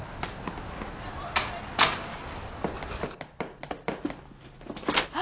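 Sparse knocks and clicks of footsteps and a door being opened, over a steady hiss that drops out about three and a half seconds in. A short vocal sound comes near the end.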